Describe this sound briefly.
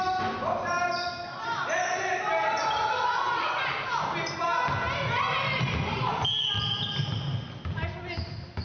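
Basketball dribbling and bouncing on a wooden sports-hall floor, under shouting voices of players and spectators in the hall.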